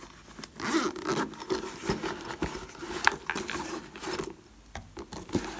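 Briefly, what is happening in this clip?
Hands squeezing and rubbing a bear-shaped toy close to the microphone.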